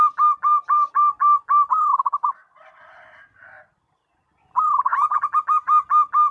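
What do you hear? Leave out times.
Zebra dove (perkutut) singing loudly.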